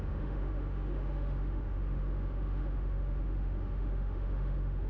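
Diamond DA-20's single piston engine and propeller running steadily at low power on final approach, heard from inside the cabin with a steady rush of airflow.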